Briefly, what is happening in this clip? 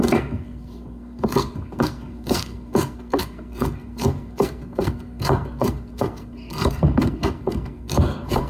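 Chef's knife chopping celery on a wooden cutting board.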